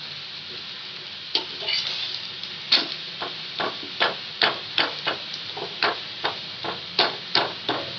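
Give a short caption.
Egg paratha frying in oil on a flat iron griddle (tawa) with a steady low sizzle, while a metal spatula scrapes and taps against the pan, working under the paratha's edges before it is flipped.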